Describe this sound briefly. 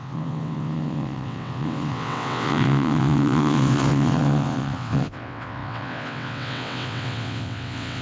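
Peugeot 205 rally car's four-cylinder engine revving hard up through the gears, its pitch climbing and dropping at each shift as the car drives past at speed. The sound is cut into three passes.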